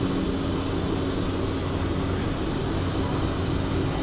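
Steady hum of ventilation machinery, a fan-type drone with a constant low tone and rumble, running evenly without change.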